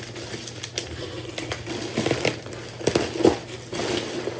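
Packaging crinkling and rustling in irregular bursts as items are pulled out of an opened parcel by hand.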